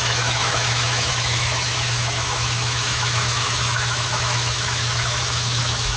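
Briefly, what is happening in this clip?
Whole battered red snapper frying in hot oil in a cast iron skillet: a steady sizzle.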